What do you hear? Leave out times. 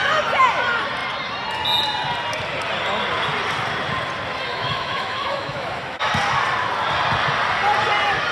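Indoor volleyball play echoing in a large sports hall.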